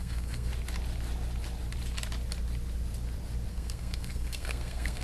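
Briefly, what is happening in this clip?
Soft, irregular clicks and rubbing from hands working deep massage into a patient's skin and muscle, over a steady low hum.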